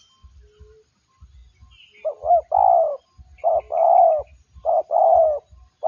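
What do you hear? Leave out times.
Spotted dove cooing over and over, loud, full coos in short phrases of two or three notes, with pauses between phrases. Faint chirps of small birds sound higher up.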